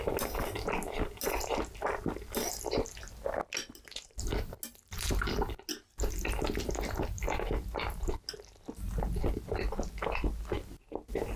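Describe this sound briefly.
Close-miked eating of creamy pasta: wet chewing and mouth smacks.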